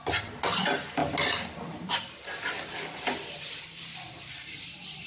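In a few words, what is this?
spoon stirring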